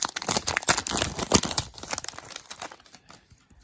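Foil wrapper of an Upper Deck hockey card pack crinkling and tearing as it is ripped open by hand; the crackling dies away about three seconds in.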